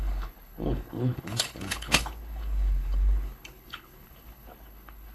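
A person chewing food close to the microphone, with a short hummed "mm" about half a second in, a few sharp clicks, and deep rumbles from handling.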